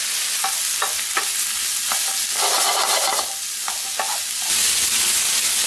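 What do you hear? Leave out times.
Chopped red onion, ginger and garlic sizzling in oil in a nonstick frying pan, stirred with a wooden spoon that knocks against the pan a few times.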